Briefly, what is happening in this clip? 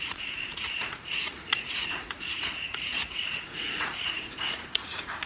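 Carving knife paring shavings from a wooden spoon.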